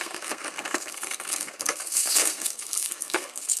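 Crinkling of packaging as a chocolate truffle is taken out of a Lindor advent calendar and its wrapper handled: a dense run of small crackles, loudest about two seconds in.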